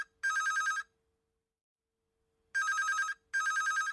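A telephone ringing in a double-ring pattern: pairs of short trilling rings with a pause of about a second and a half between the pairs, signalling an incoming call.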